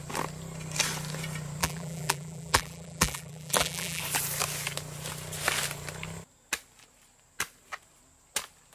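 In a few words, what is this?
chopping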